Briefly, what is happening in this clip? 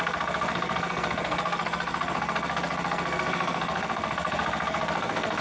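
A small boat's engine running steadily under way.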